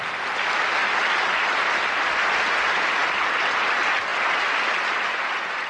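A large audience applauding as the band's last chord stops, a dense, even clapping that starts to die away near the end.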